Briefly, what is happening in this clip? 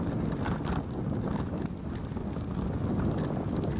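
Bicycle rolling over a cracked concrete path: a steady low rumble from the tyres and jolting, with many small knocks and rattles as it goes over the cracks and slab joints.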